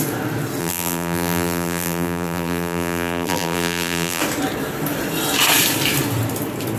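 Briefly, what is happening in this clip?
Whole spices, lentils and dried red chillies being tipped into a nonstick pan and stirred with a wooden spatula as they dry-roast on low flame for sambar powder: an irregular clatter of clicks and scrapes.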